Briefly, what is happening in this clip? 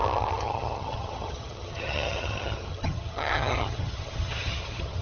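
A man breathing hard and heavily, a few loud separate breaths and exhales, from the excitement of having just shot a deer with his bow.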